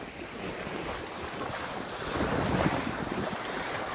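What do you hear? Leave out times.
Wind buffeting the microphone over water rushing along the bow of a moving boat.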